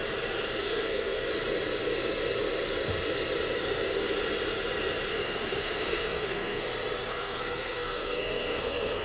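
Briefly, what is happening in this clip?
Handheld electric hair dryer blowing air on a dog's fur, a steady hissing rush over a motor hum.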